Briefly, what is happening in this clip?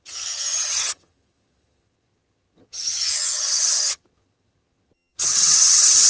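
Madagascar hissing cockroach hissing by forcing air out through its breathing pores.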